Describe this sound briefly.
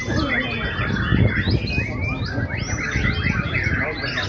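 Many caged white-rumped shamas (murai batu) singing at once in competition, a dense tangle of rapid overlapping whistles and chirps. A low murmur of voices runs underneath.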